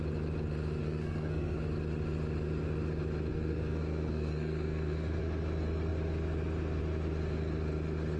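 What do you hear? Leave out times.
John Deere 1025R compact tractor's three-cylinder diesel engine running at a steady speed while powering a front-mounted 47-inch snowblower.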